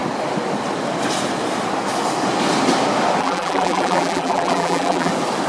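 Semi trucks with trailers rolling past: a steady rumble of diesel engines, tyres and rattling trailers, with a few faint short hisses in the first half.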